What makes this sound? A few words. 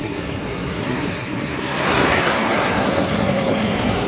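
river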